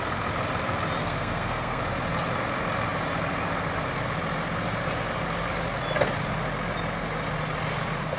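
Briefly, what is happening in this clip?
Heavy lorry's diesel engine running steadily as it moves slowly.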